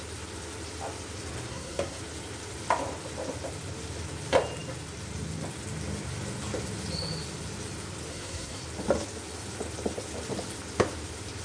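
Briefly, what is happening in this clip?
Tomatoes and green chillies frying in oil in a pan over a gas flame, a steady low sizzle with occasional sharp clicks.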